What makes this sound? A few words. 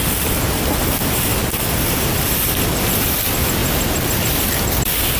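grass rustling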